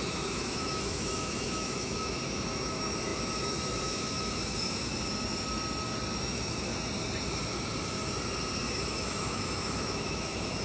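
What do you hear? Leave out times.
Steady jet turbine whine over a broad rush from a parked Boeing 747 presidential jet (VC-25A) running at idle, with a few thin high tones held even and unchanging.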